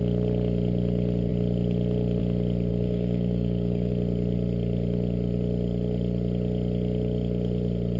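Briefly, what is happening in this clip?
BMW 335i's turbocharged inline-six idling through catless downpipes after a cold start.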